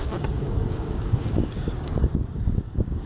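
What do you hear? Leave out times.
Thin plastic shopping bag rustling and crackling as a hand digs through VHS tape cases inside it, with irregular small knocks and wind rumbling on the phone microphone.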